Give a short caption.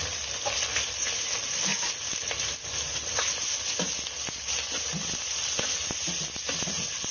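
Onion and whole spices frying in hot oil in a pot, with stirring.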